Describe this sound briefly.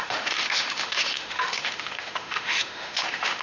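Plastic ribs of an anatomical skeleton model clicking and rattling as a push dagger blade is worked in between them: many light, irregular clicks and knocks.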